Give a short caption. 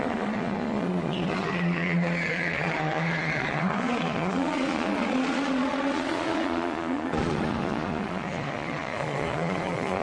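Audi Sport quattro S1 Pikes Peak rally car's turbocharged five-cylinder engine revving up and down over and over as the car drifts.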